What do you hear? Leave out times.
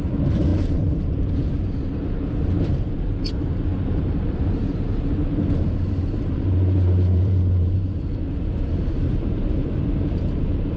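Steady low road and engine rumble inside a moving car's cabin.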